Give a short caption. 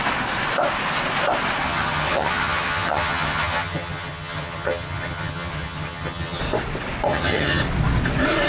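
Food sizzling as it fries, with sharp single knocks at a slow, even pace in two runs.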